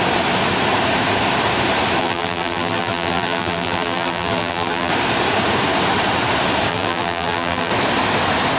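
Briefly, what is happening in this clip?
Steady rushing of flowing stream water, an even hiss with no breaks.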